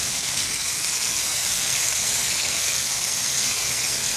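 Splash-pad fountain jets spraying up and falling back onto wet paving: a steady rush of splashing water.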